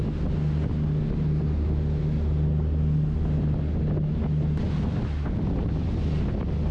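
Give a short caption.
Passenger ferry's engines running with a steady low drone, with wind buffeting the microphone and water rushing past the hull.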